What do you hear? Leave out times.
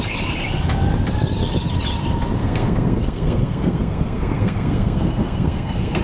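Onboard sound of a go-kart driven at speed on a sealed concrete track: a steady heavy rumble and rattle of the kart's chassis. A faint whine rises and falls with speed, and higher squeals come through some corners.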